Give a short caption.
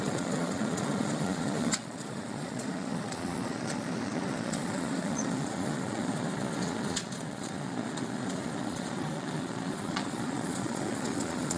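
Haiqi 300,000 kcal biomass sawdust burner firing, a steady rushing roar of flame and combustion-air blower, with scattered faint ticks.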